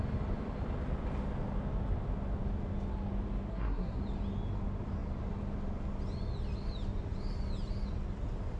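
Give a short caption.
City road traffic: a steady low rumble of trucks and cars running beside the pavement, with an engine hum that holds one pitch.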